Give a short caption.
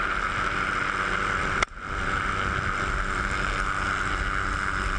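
Helicopter engine and rotor running steadily, heard from inside the open-door cabin, with a loud whine over the drone.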